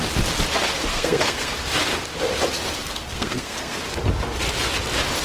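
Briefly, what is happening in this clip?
Large plastic bag rustling and crinkling while bedding is stuffed into it, with occasional dull thumps from the futon and blankets being handled.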